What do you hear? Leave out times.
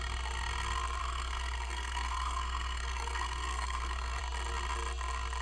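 KALOK KL3100 105 MB stepper-motor hard drive seeking.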